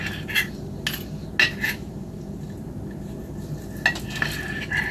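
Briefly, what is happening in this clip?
Table knife and fork clinking and scraping on a ceramic plate while slicing fish.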